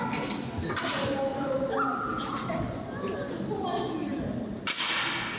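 Young women talking in Korean, with a brief noisy burst about four and a half seconds in.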